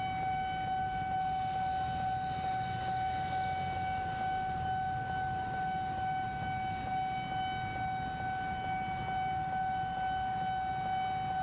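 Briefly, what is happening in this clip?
A CC206 diesel-electric locomotive running light, with no carriages, rolls slowly with a low engine rumble. Over it sounds a steady, unbroken high-pitched tone.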